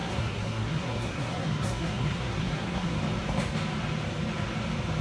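Steady hum of an inflatable bounce house's electric blower fan, with a few faint thumps from feet landing on the inflated floor.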